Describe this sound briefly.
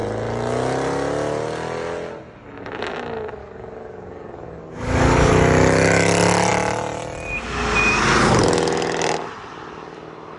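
Mercedes-Benz W204 C63 AMG's 6.2-litre M156 V8 exhaust, with the secondary catalytic converters and the resonator replaced by straight pipes to the stock mufflers. The engine revs up and accelerates in loud bursts.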